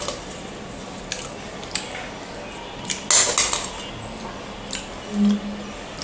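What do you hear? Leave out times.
Metal spoon clinking and scraping against plates and dishes as food is served at the table, in scattered short clinks.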